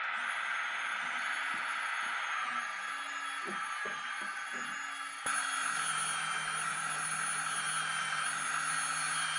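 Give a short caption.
Steady electric whine of a 1:16 scale RC hydraulic CAT 297D compact track loader's pump and motors, with thinner high-pitched tones that waver.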